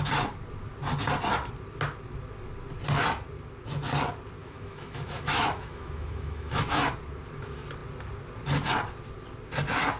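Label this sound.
kitchen knife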